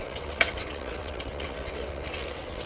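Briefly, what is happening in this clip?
Mountain bike riding along a dirt singletrack: a steady low rumble of tyres and wind on the microphone.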